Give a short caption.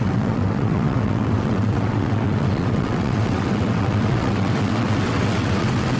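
Harvest machinery running steadily: an engine hum under a loud, even rush of mechanical noise.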